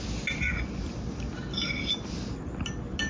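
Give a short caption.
A metal fork clinking and scraping against a ceramic dinner plate as it gathers the last scraps of food: several short clinks.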